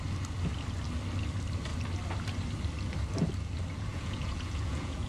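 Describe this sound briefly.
Hot oil sizzling and crackling steadily in a large wok where meat patties and eggs are deep-frying, with many small pops. A steady low rumble runs underneath.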